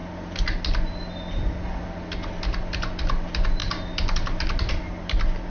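Computer keyboard being typed on, a quick run of key clicks starting about half a second in as a word is typed out, over a faint steady hum.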